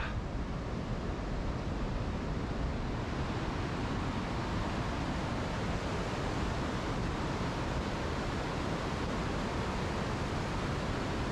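Steady rushing of a waterfall, an even wash of water noise with no breaks, growing slightly stronger about two and a half seconds in.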